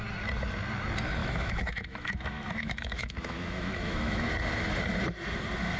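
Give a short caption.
Onboard sound of a motocross bike's engine under race throttle on a dirt track, rising and falling as the rider accelerates and backs off for turns.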